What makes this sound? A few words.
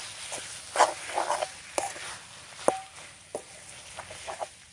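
frying food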